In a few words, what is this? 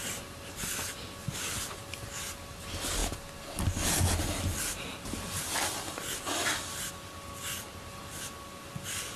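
pet brush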